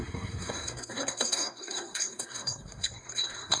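Loose steel gears and sprockets clinking together as they are handled, a run of light metallic clicks with short high rings. A dull rumble of handling noise comes in the first second.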